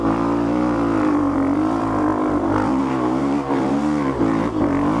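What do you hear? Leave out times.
Honda CRF250F dirt bike's single-cylinder four-stroke engine revving up and down in repeated throttle blips.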